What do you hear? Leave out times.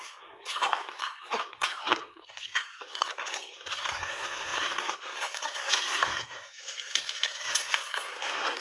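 Crunchy chunks of ice, coated in matcha and milk powder, being bitten and chewed close to a clip-on microphone.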